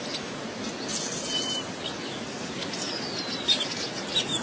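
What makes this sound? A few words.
weaver bird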